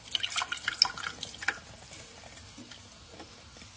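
Warm infused coconut oil being poured from a glass bowl through a fine-mesh metal strainer, with faint dripping and patter, mostly in the first two seconds.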